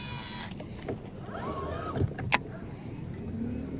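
Casting reel spool whirring as line pays out on a cast with a big swimbait, the pitch falling as the spool slows until it stops under a second in. A single sharp click comes about two and a half seconds in, and a low steady hum starts near the end.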